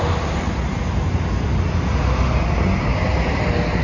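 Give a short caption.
City street traffic: a steady din of cars and other vehicles running by, with engine rumble swelling louder a couple of times as vehicles pass close.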